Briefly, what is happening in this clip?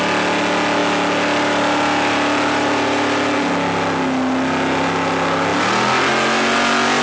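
Truck engines held at high revs under full load as a big Ford mega truck and a Dodge pickup pull against each other, their pitch stepping up and down several times.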